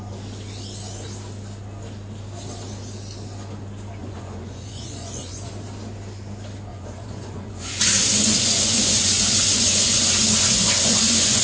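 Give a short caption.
A few faint, light strokes of a chef's knife edge across a wet 2000-grit Naniwa Aotoshi whetstone, gentle passes to take off the burr.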